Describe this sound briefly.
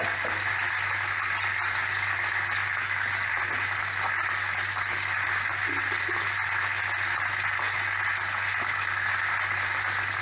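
Chicken frying slowly in hot oil: a steady crackling sizzle, with a low steady hum underneath.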